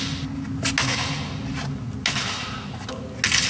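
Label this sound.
clicks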